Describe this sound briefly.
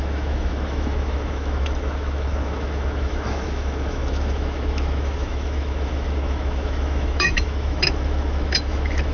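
Steel rigging shackle and strap hardware clinking against metal.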